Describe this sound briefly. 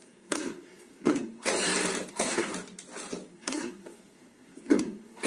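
Electric domestic straight-stitch sewing machine running in short spurts that start and stop several times, as it stitches a fabric strip along piping.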